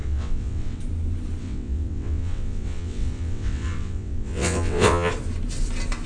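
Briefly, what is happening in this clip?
A steady low hum runs throughout.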